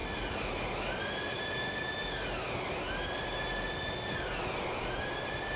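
Ship's engine-room machinery running: a steady noise with a whine that dips in pitch and climbs back about every two seconds.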